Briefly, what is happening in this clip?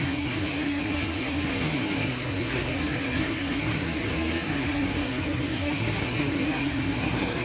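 Aschersleben SZ 2000x1500x9000 guideway grinding machine (built 1988) running while grinding a workpiece: a steady hum with a constant hiss above it.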